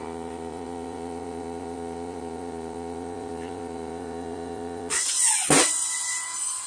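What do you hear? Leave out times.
FoodSaver vacuum sealer's pump drawing the air out of a mason jar through its hose and jar-sealer attachment.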